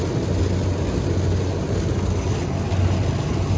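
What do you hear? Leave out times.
Kubota DC-70 Plus combine harvester's diesel engine running steadily at constant speed, with the low, even drone of the machine's drives and no change in pace.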